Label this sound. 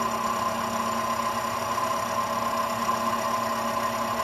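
milling machine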